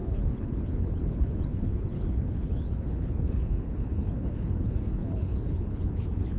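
Outdoor ambience: a steady low rumble, with faint, short high chirps scattered through it.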